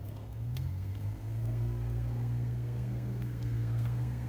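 A vehicle engine running close by with a steady low hum. Its pitch rises slightly and it grows louder about a second in, then it drops off just before the end.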